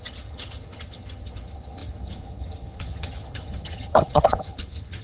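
Gloved hands working seasoning into raw chicken thighs on a wooden cutting board, faint wet squishing with many small ticks. About three and a half seconds in, a quick cluster of three or four loud knocks.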